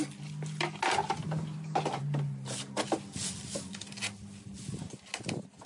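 Weeds and dry grass pulled up by hand: scattered rustling and crackling, with a sharp crack about a second in.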